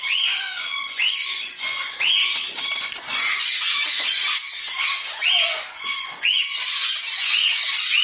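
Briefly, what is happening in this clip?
Parrots squawking and chirping: a dense, nearly unbroken chatter of short, high calls.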